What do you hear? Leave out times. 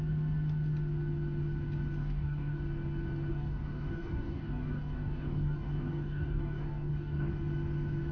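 Boeing 737 engines heard from inside the cabin during the landing roll.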